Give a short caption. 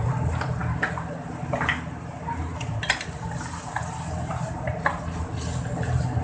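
Wooden spatula stirring and scraping thick bubbling masala in an aluminium karahi, with a few sharp clicks of the spatula against the pan.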